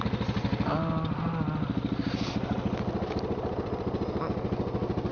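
Linhai 400S Dragonfly ATV's single-cylinder four-stroke engine idling with a rapid, even putter. The rider doesn't like how it sounds and suspects either a worn spark plug or a loose carburettor intake boot drawing in false air.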